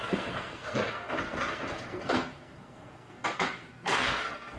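Inside a 313-series electric train carriage: a low running rumble that fades, broken by scattered knocks and clatters. The loudest knock comes about four seconds in.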